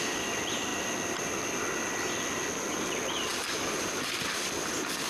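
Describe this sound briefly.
Insects droning steadily at a high pitch, with scattered crunches and snaps of footsteps in dry brush.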